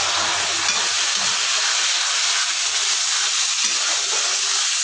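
Ground ginger, garlic, onion and green chilli paste sizzling steadily in hot oil in a kadhai as it is stirred with a slotted spatula.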